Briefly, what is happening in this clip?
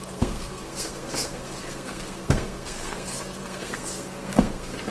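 Spatula stirring soft dumpling dough of flour, shortening and hot chicken broth in a stainless steel mixing bowl: quiet scraping strokes.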